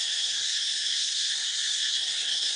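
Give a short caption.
A steady, high-pitched insect chorus, with a few faint short calls beneath it.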